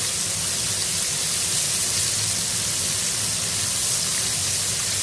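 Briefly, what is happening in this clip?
Flour-coated chicken pieces deep-frying in a wide pan of hot oil: a steady, dense sizzle.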